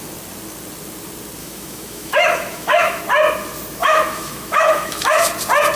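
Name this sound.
dog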